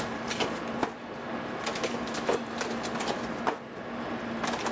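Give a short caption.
Corrugated cardboard pizza boxes being folded at speed: a rapid, continuous clatter of flaps slapping, creasing and snapping into place as each box is folded and thrown onto the stack.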